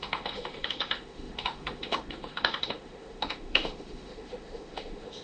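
Typing on a computer keyboard: quick runs of faint keystrokes for about four seconds, then one or two stray taps.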